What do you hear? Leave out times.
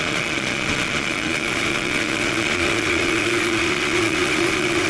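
Single-engine light aircraft's piston engine and propeller running steadily in flight, a continuous drone with steady tones, mixed with wind rushing past a wing-mounted camera.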